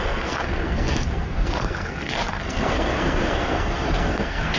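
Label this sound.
footsteps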